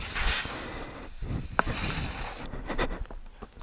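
Tyre-repair insertion tool forcing a sticky rubber string plug into the puncture of a motorcycle's rear tyre with twisting pressure. It makes a soft, uneven scraping and rubbing of rubber, with a short click nearly two seconds in.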